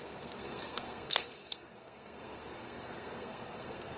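Plastic Blu-ray/DVD case being handled and opened: a few short sharp clicks, the loudest about one and a half seconds in, over a steady background hiss.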